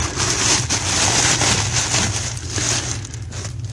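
Plastic trash bag rustling and crinkling as it is handled and folded back by hand, thinning out near the end.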